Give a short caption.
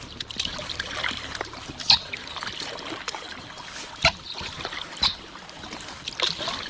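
Paddle strokes and water splashing and dripping around an inflatable packraft.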